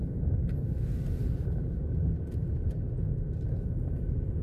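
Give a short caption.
Car driving slowly: a steady low rumble of engine and tyres, with a few faint ticks.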